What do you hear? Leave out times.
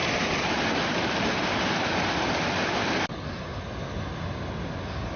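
Mountain stream rushing over rocks, a steady loud noise.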